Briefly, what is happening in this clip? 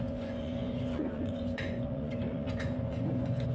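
Forks and spoons clicking and scraping against plates now and then, over a steady hum.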